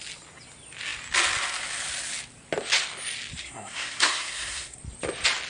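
Freshly roasted coffee beans poured from one plastic container into another to cool them and shed the chaff: a rushing rattle of beans lasting about a second, then a few sharp clacks and shorter pours.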